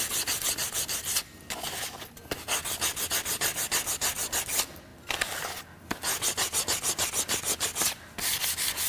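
400-grit sandpaper on a block, hand-sanding the edges and corners of a shellac-coated wooden print block. Quick back-and-forth rubbing strokes, about four a second, with a few short pauses.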